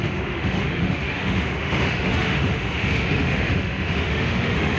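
Small dragon-train roller coaster running along its track, heard from on board: a steady, loud rumble of the cars and wheels on the rails.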